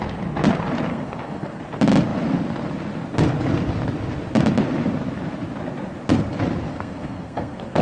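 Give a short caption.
Aerial firework shells bursting one after another.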